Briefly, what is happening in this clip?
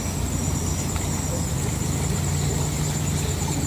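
Insects trilling steadily at a high pitch in rapid pulses over a low rumble.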